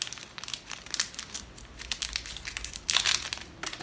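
Snack wrapper crinkling as it is worked open by hand, in a run of small crackles with a louder burst about three seconds in.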